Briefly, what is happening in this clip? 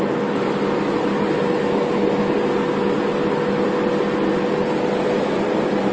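Steady hum and hiss with a faint steady tone, from something mechanical or electrical running.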